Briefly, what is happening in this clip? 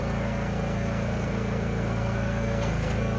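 Small gas engine of a log splitter running steadily. Its pitch dips briefly several times, and a few sharp knocks sound over it.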